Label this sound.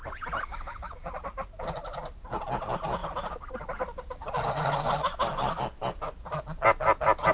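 goose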